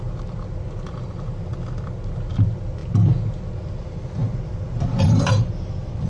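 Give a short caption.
Coffee being made at a tabletop: a kettle and ceramic mugs handled.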